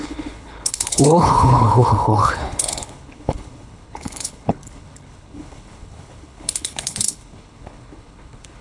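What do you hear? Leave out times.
Ratchet wrench clicking in about five short bursts of rapid clicks as it is worked back and forth, turning a tap that cuts new thread into the stripped spark plug hole of a VAZ 2109 cylinder head.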